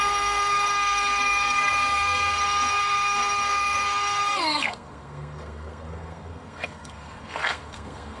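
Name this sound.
electric motor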